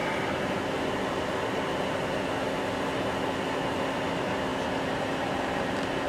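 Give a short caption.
Milltronic HBM 4 CNC horizontal boring mill running under power: a steady mechanical hum with several held tones.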